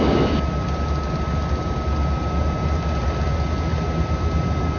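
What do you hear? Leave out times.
Steady low drone of the Piaggio P180 Avanti's twin Pratt & Whitney PT6A turboprop engines, heard from inside the cockpit while taxiing, with a thin steady high whine over it.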